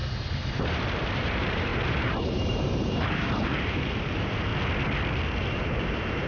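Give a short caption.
Rushing wind buffeting a GoPro microphone during a fast tandem zipline ride. Under it a thin, steady high whine, the trolley pulleys running along the steel cable, slowly falls in pitch.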